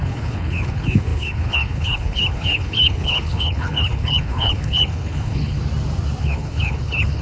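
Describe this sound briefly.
Duckling peeping.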